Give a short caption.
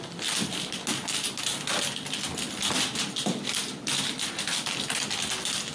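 Ragdoll kittens scampering and pouncing on a rug after a plastic ball toy on a string: a busy run of scuffs, scrabbling claws and light clicks.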